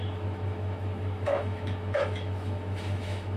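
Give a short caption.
Steady low hum in the room.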